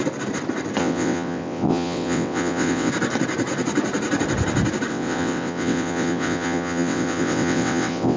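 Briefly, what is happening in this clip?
Pencil hatching on drawing paper.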